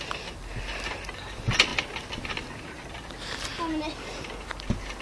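Soft thumps of people bouncing on a garden trampoline mat, the strongest about one and a half seconds in, with a short vocal sound a little after the middle.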